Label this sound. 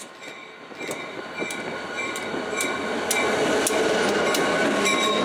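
freight train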